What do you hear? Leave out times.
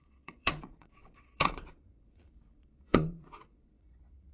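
Screwdriver tip prying at the press-fit lid of a small metal paint tin: a run of sharp metallic clicks and knocks, three of them loud, as the lid is levered loose.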